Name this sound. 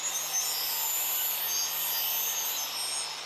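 angle grinder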